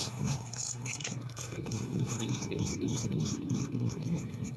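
A cat licking lickable Churu paste from a tube, with soft, wet licks in a quick, even rhythm of about three a second that set in about one and a half seconds in.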